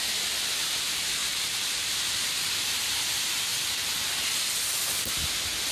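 Steady rain falling on wet pavement, an even hiss, with a couple of sharp knocks near the end.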